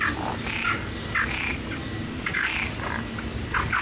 Av. Salgueiro Maia, Melgaço, Portugal - ATLAS I Melgaço - Charca
Charca da Escola Secundária de Melgaço
sound workshop